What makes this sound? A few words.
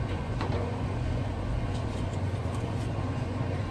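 deep fryer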